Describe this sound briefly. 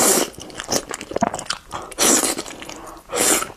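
Close-miked eating of wide, flat noodles in chili sauce: wet chewing and mouth clicks throughout, with about eight louder slurping mouthfuls spread through.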